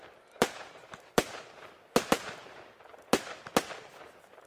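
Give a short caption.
142-shot consumer compound firework cake firing: a long series of sharp bangs from shots launching and bursting overhead, each trailing off in an echo.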